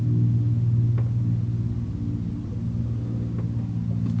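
Steady low hum of an idling vehicle, heard from inside its cabin, with a few faint ticks.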